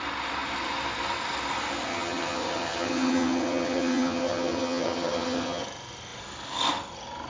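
Pillar drill running as its bit bores into a small block of wood, getting louder about a third of half a second in, with a deeper note from about two and a half to five and a half seconds in while the bit cuts. A sharp knock about six and a half seconds in.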